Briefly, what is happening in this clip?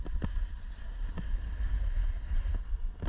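Wind buffeting the microphone in a steady low rumble, over the continuous hiss and scrape of a snowboard sliding on snow, with frequent sharp clicks and knocks from the board chattering over the surface.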